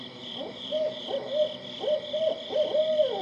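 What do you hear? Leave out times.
Bird calls from two separate recordings.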